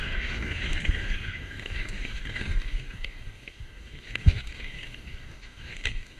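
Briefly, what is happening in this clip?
YT mountain bike descending a dirt forest trail: tyres rolling and the bike rattling over the rough ground, with several sharp knocks as it hits bumps.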